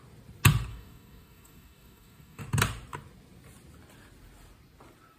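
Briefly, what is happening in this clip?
Old push-button light switches being pressed, snapping mechanically.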